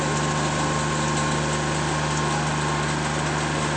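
Small paddy tractor's engine running steadily at a constant speed, an even drone with no change in pitch or level.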